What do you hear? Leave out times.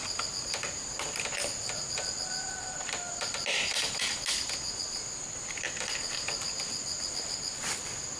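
Steady high-pitched drone of forest insects.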